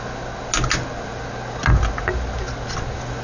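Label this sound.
tool handling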